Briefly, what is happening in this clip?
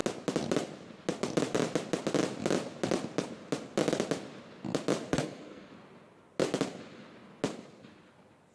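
Aerial fireworks bursting.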